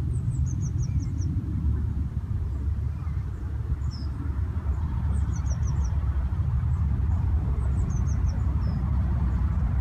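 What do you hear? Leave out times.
Small birds chirping at intervals over steady outdoor background noise.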